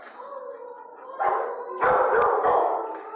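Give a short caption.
Shelter dogs barking and howling in a kennel block.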